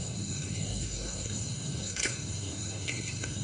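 A power transistor being fitted into an amplifier circuit board by hand: a few faint clicks, the clearest about two seconds in, over a faint steady hum and high-pitched whine.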